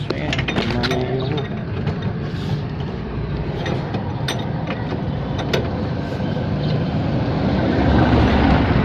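Ratchet wrench clicking and metal tools clinking against the rear shock absorber's lower mounting bolt as it is loosened, in a cluster of sharp clicks about half a second in and scattered clicks later. A steady low rumble underneath grows louder near the end.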